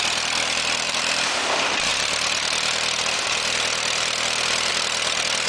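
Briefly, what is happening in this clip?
HAL HT-2 trainer's four-cylinder inline piston engine idling steadily with the propeller turning, a strong rushing hiss over the engine's low note. Two brief knocks in the later part.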